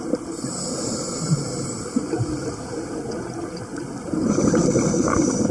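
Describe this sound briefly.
Scuba diver breathing through a regulator underwater: a hiss on each inhale and a burst of bubbling exhaust on each exhale, about four slow, even breaths.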